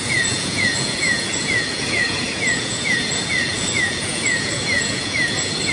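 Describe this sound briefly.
Night-time tropical forest ambience: a steady high insect buzz.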